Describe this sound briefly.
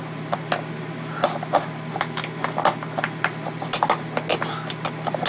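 Aikiou plastic puzzle feeder being nosed and pawed by a Pembroke Welsh Corgi.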